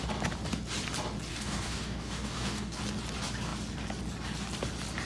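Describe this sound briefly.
Miniature pinscher puppies eating dry kibble from a plastic bowl: faint, irregular crunching and clicking of chewing and kibble knocking in the bowl, with the patter of small paws moving about.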